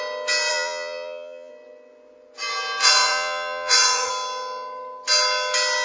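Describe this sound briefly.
A ring of five church bells struck one after another in a tune, each strike ringing on and overlapping the next, in phrases with short pauses between them.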